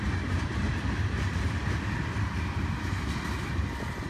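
Open-top freight cars of a Norfolk Southern ballast train rolling past: a steady low rumble of steel wheels on rail with faint clicks, easing slightly near the end as the last cars go by.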